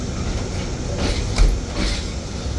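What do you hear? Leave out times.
Passenger train running on the track: a steady low rumble from the wheels and carriage with irregular clicks over rail joints.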